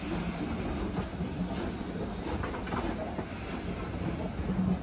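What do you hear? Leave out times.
Vintage teak-bodied railway carriages rolling past close by, their wheels clicking over the rail joints above a steady low rumble.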